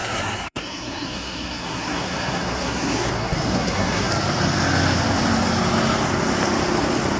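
2019 Yamaha Vixion R's 155 cc single-cylinder engine running as the motorcycle is ridden out on a test ride, its camshaft bearing freshly replaced and running normally. It grows louder as the bike comes closer, then drops away near the end.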